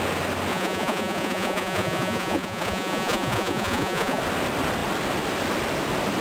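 Whitewater rapids rushing steadily close around a cataraft, heard from on board as it enters the rapids, with a single brief knock about two and a half seconds in.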